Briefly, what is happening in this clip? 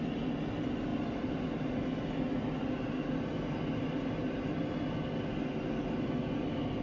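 Fendt 924 Vario TMS tractor's six-cylinder diesel running steadily under load at roughly 1,600 to 1,900 rpm while pulling a deep-loosening subsoiler, heard from inside the cab.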